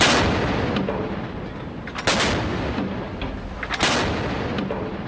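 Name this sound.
naval gun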